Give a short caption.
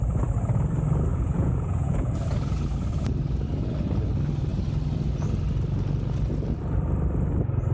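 Motorcycle engine running as the bike is ridden along.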